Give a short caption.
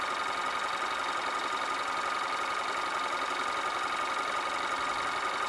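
2014 Kia Soul's engine idling steadily, heard up close in the engine bay, with a steady high whine over it.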